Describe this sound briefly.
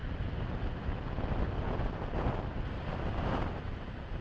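Onboard sound of a HawkSky RC plane in flight: its electric motor and propeller whine steadily under rushing wind noise.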